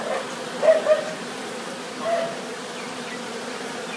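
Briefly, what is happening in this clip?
Steady buzzing hum of a crowd of honeybees at a hive entrance.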